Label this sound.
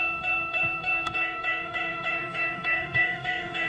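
train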